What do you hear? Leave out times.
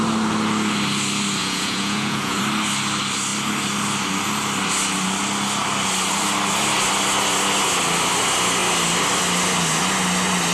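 John Deere pulling tractors' diesel engines at full throttle, dragging a weight-transfer sled down the track.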